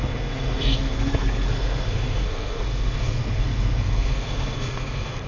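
Steady low engine-like rumble, with a short high-pitched beep about half a second in.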